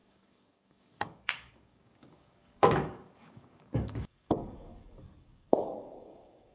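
Two sharp clicks close together about a second in: the cue tip striking the cue ball, then the smaller English-pool cue ball clacking into the object ball. Several heavier, ringing knocks follow, typical of the potted ball dropping into the pocket and running through the table.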